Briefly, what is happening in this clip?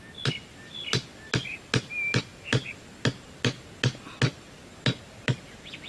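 Wooden stakes being driven into the ground with a hatchet.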